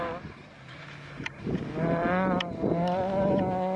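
Rally car engine at high revs on a gravel stage. The sound dips soon after the start and comes back strong about two seconds in as a car drives hard, with a few sharp cracks.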